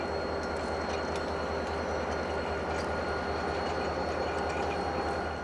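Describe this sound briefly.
Diesel locomotive running as it rolls slowly with a string of flatcars: a steady engine drone with a few faint clicks from the wheels and cars.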